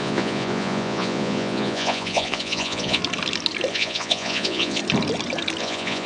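Water trickling and dripping from a plastic basket of live prawns lifted out of a water-filled tub, with small splashes and many light clicks as the prawns are handled.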